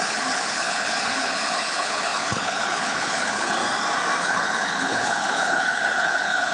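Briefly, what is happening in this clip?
LNER A4 class Pacific steam locomotive No. 4464 Bittern standing with a steady hiss of steam, with no exhaust beats.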